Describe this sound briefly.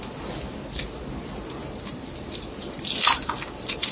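Aged compressed pu-erh tea brick being pried apart and crumbled by hand: a run of short, dry crackles.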